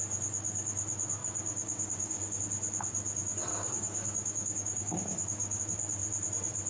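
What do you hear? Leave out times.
Crickets chirping in a steady, high, rapidly pulsing trill.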